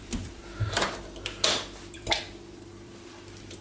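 Damp fingertips pressing into soft, sticky bread dough on a wooden worktop: four or five short soft pats in the first two and a half seconds, then quieter.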